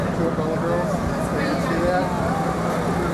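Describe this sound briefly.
Steady low machine hum with indistinct voices talking over it.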